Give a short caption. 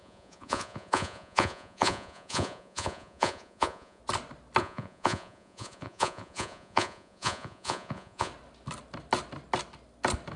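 Kitchen knife chopping green bell pepper on a wooden cutting board.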